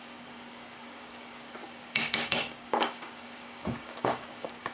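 Sharp metallic clinks and knocks from a small steel hand tool and the bag's metal hardware being handled on a workbench: three quick clicks about two seconds in, then a few scattered knocks as the leather bag is moved.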